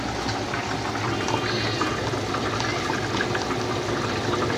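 Rajma curry bubbling at a steady boil in a steel pan on a gas stove, a continuous mass of small bubbling crackles.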